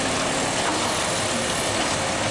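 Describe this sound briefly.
Hydraulic demolition excavators working a rubble heap. Their diesel engines run steadily under load, and several whining tones drift slowly up and down in pitch. Broken concrete and steel rebar clatter and crunch against the buckets throughout.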